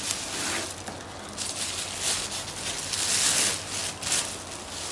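Plastic wrapping crinkling and rustling in hand as a plastic-bagged statue base is lifted out of a foam-lined box, loudest about three seconds in.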